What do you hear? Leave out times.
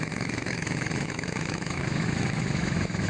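Racing kart engine at full race pace.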